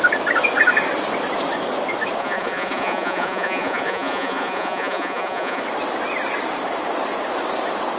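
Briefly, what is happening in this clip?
Outdoor ambience of a steady insect drone, crickets or similar, in several high, even-pitched bands over a constant background hum.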